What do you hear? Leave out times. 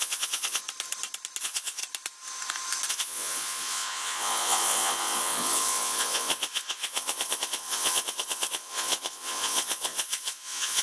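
Hand hammer striking a hot 5160 steel knife blade on a railroad-track anvil in rapid runs of blows, several bursts with pauses between, straightening the warped blade.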